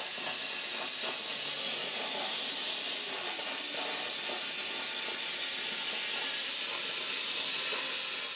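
R-Tech CNC plasma cutter torch cutting through 5 mm steel plate: a loud, steady hiss that fades in at the start and out at the end.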